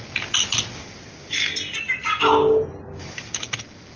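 Computer keyboard keystrokes: a few quick key clicks shortly after the start and another short cluster near the end, as a dimension value is typed into the CAD program.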